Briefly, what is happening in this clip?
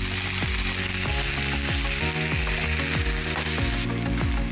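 Marinated paneer cubes sizzling in hot coconut oil in a frying pan as they are turned with a spatula.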